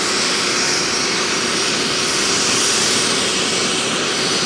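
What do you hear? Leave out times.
Large radio-controlled scale model Kamov Ka-52 helicopter running on the ground, its coaxial rotors spinning. It makes a steady rushing drive noise with a high whine that climbs slowly in pitch.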